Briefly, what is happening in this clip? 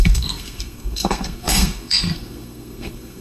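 Bottle opener levering the crown cap off a glass beer bottle.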